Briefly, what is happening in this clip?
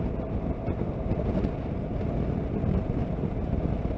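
Honda NC700X motorcycle riding steadily at road speed: its 670 cc parallel-twin engine running under a steady rush of wind and road noise, heard from the rider's seat.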